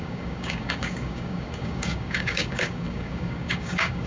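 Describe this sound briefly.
Paper rustles and light clicks as the thick, collaged pages of a handmade art journal are turned and handled.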